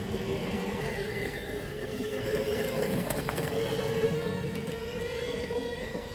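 Commuter electric train pulling out of the platform. It runs with a steady rumble and a motor whine that rises slowly in pitch as it gathers speed.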